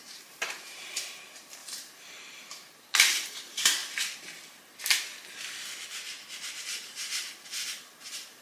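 Paper seed packet being handled and opened, crinkling and rustling, with a few sharp crackles and a stretch of soft rustle as the tiny onion seeds are shaken out into a hand.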